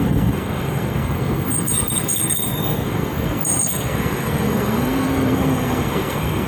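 Night street traffic heard from a scooter stopped at a red light: steady engine and tyre noise of scooters and cars passing through the intersection. Wind noise on the microphone fades in the first half second. A few brief high-pitched chirps come around two and four seconds in, and a passing engine's hum rises in pitch near five seconds.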